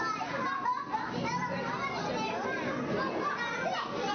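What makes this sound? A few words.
children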